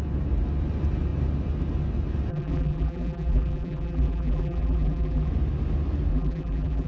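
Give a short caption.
Airbus A321 cabin noise during the climb after takeoff: a loud, steady low rumble with steady engine tones over it, heard from inside the cabin beside the wing.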